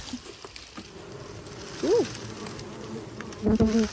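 Honey bees buzzing around the hive while a metal hive tool pries apart two stacked wooden hive boxes. A few sharp cracks near the end as the boxes break free.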